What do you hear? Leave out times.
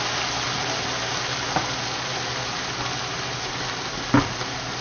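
Tomato sauce hitting hot oil and fried pork rinds in a skillet sizzles loudly at once, the hiss slowly dying down.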